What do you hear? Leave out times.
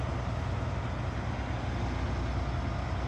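John Deere 9870 STS combine's six-cylinder diesel engine running steadily at a constant speed.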